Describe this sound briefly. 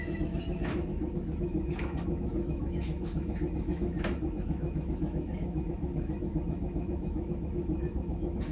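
Fukui Railway 200-series tram running on street track, heard from inside the car: a steady low rumble of motors and wheels.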